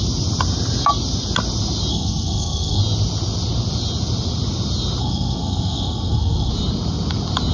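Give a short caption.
Sharp clicks of a stick lighter's trigger being pulled again and again, singly or in pairs, about nine in all, as the nearly empty lighter fails to light. Insects chirr steadily in the background.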